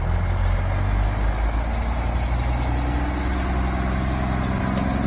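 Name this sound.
truck engine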